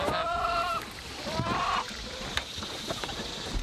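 Knocks and rustling as a wheeled wooden outhouse is lifted and carried through poultry netting, with two pitched rising-and-falling calls in the first two seconds and a low thump near the end.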